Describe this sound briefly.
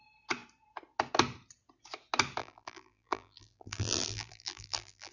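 Screwdriver turning a screw out of a plastic steam iron's soleplate.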